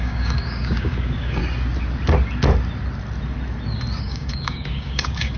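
Large knife chopping through a big snakehead fish on a wooden stump chopping block: two heavy chops about a third of a second apart a little over one and a half seconds in, with a few lighter knocks of the blade before and after.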